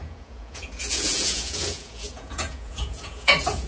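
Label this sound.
chain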